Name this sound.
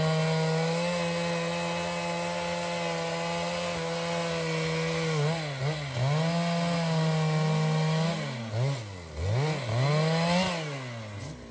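chainsaw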